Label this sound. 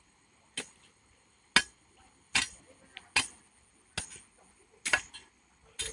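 hoe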